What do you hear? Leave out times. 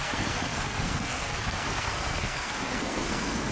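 Steady rush of water flowing in a shallow plaza pool.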